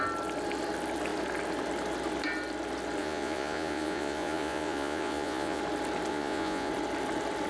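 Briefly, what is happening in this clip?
Curry goat stew boiling hard in a pot, bubbling steadily over a constant hum, with a few light clicks and taps.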